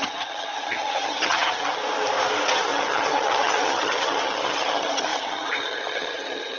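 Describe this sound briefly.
Homemade barrel concrete mixer running empty: a 1.1 kW electric motor driving the drum through a 1:62 reduction gearbox, a steady whine with mechanical clatter. The clatter is louder and noisier.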